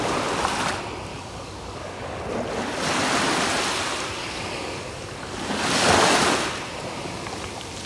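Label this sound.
ocean waves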